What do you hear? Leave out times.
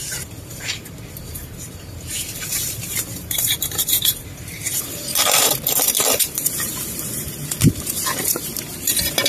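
Irregular rustling and scraping of leaves, stems and soil as hands work among garden plants.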